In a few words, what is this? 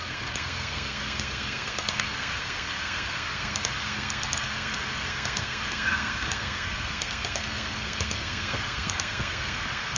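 computer mouse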